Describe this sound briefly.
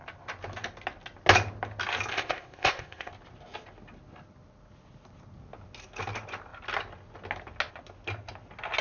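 Wiring harness wires being pulled out of plastic retaining clips on a washing machine: irregular small clicks, snaps and rustling of wire against plastic.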